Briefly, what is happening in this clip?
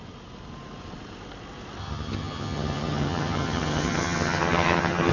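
A vehicle passing by.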